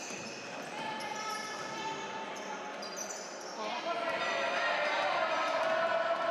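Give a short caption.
Basketball game in a large echoing hall: the ball bouncing on the wooden court in short knocks, under a steady mix of shouting voices from players and spectators.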